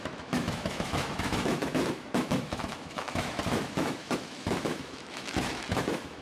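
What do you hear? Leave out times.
Fireworks display: a dense, irregular barrage of aerial shell bursts and crackling, many bangs overlapping.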